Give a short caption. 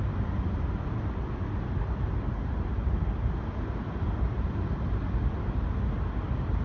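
Steady outdoor noise of wind on the microphone and idling road traffic.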